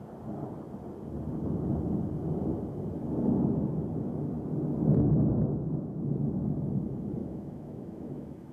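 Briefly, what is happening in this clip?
A long roll of thunder.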